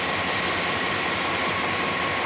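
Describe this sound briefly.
Diesel-electric locomotive idling: a steady engine rumble with a constant high whine over it, unchanging throughout.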